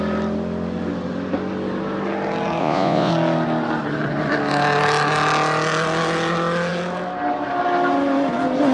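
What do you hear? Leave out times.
Race car engines accelerating hard around a road course, climbing in pitch through each gear and dropping back at every upshift.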